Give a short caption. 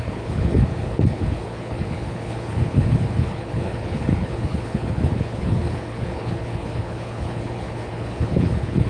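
Steady low room hum, like a fan or air conditioner, with irregular low rumbles and thumps throughout.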